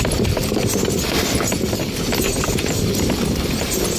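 Camel-drawn cart moving along a sandy dirt track: a steady run of irregular knocks and clatter from footsteps and the rattling cart.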